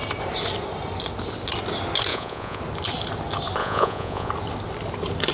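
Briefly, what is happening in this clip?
Close-up chewing and biting of a crisp sesame flatbread (shaobing) filled with steak: mouth sounds with a few short, sharp crunches of the crust scattered through.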